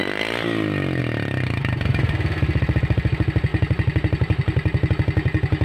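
Yamaha Jupiter Z single-cylinder four-stroke engine running through a hollowed-out (bobok) muffler, which gives it a bassy note. It is blipped once near the start and falls back. From under halfway in it settles to an idle with an even, deep pulsing of about eight beats a second.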